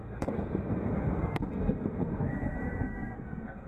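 Pyrotechnic explosion at a human-cannonball cannon: a sharp bang about half a second in, a second crack about a second later, and a run of crackling like fireworks that dies down near the end.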